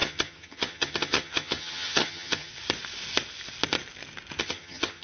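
Aerial firework shells launching and bursting in quick, irregular succession, several sharp bangs a second, with a crackling hiss between the reports.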